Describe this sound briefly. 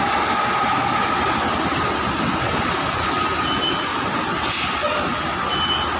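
Mercedes-Benz coach bus moving slowly in close, its engine running with a steady whine over the rumble of the engine and tyres.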